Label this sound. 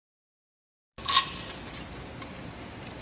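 throttle body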